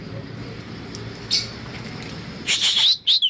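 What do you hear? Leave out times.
Caged Javan pied starling (jalak suren) calling loudly.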